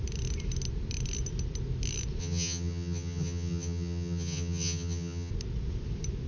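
Pflueger Trion spinning reel being cranked in several short spurts, its gears whirring and clicking, as a fish is reeled up through the ice hole. A steady low rumble runs underneath.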